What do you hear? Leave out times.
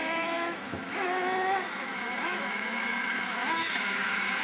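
Radio-controlled race trucks' small high-revving engines whining up and down in pitch as they accelerate and back off, more than one at once.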